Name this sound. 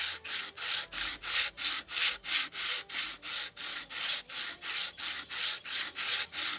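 sandpaper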